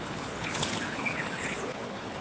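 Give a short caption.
Garden ambience.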